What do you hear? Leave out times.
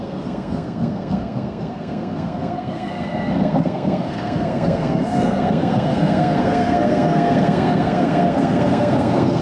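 Electric passenger train passing close by on the platform track, its wheels rolling and clattering on the rails.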